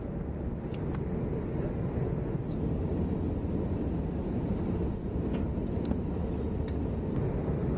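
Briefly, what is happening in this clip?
Steady low cabin rumble of an Airbus A340-600 taxiing on the ground, its four Rolls-Royce Trent 500 engines running, with a few light ticks and rattles.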